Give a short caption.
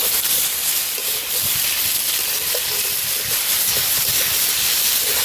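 Marinated chicken pieces frying in hot oil in a karahi, sizzling loudly with a steady hiss that starts suddenly as the meat goes into the oil.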